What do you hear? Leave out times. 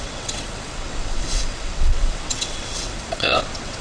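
Computer mouse button clicking at irregular intervals, with a few low dull thumps, as pixels are drawn in an editor.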